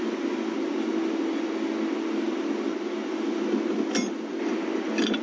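Two sharp metallic clinks, about four and five seconds in, from U-bolt nuts being spun off a leaf-spring plate by hand and handled. A steady low hum runs underneath.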